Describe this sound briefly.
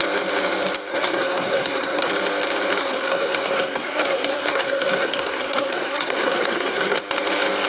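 Topweld 140 transformer stick welder (buzz box) humming.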